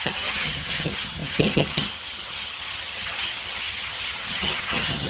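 Beef and chillies stir-frying in a large wok over high heat: steady sizzling, with a spatula scraping and tossing the food against the wok a few times.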